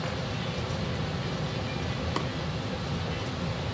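Steady low background rumble, with one sharp click about two and a half seconds in as a stubborn old rubber foot is pried out of a wooden sewing machine case with a screwdriver and pliers.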